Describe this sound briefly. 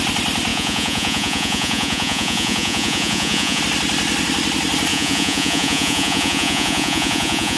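Large vertical band sawmill running steadily while a long wooden plank is ripped lengthwise through its blade: an even, engine-like drone with a fast regular pulse that holds without a break.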